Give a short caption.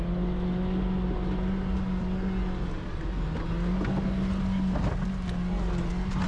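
Suzuki off-road 4x4 engines revving up and down as they crawl over rough forest ground.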